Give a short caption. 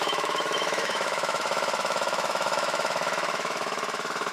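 Small Wheel Horse garden tractor engine running steadily as the tractor drives.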